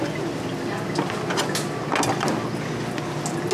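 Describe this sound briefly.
Sharp knocks of a knife and fish on a cutting board.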